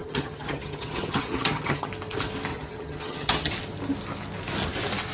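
Plastic wrapping bag rustling and crinkling as it is torn open and pulled down off a portable power station, with one sharp crack about three seconds in.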